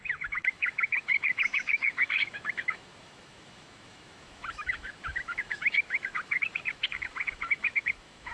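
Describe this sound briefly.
Young yellow-vented bulbul (trucukan) singing.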